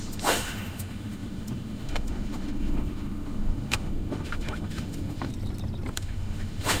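Steady low hum of a bass boat's motor, with two quick swishes of fishing rods being cast, about half a second in and again near the end, and a few light clicks of reel handling.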